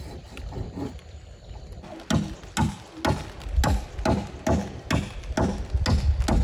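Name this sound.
bamboo working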